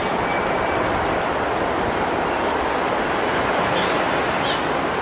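Steady rushing outdoor background noise, with a few faint, short bird chirps over it.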